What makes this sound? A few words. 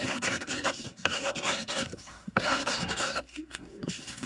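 pencil on paper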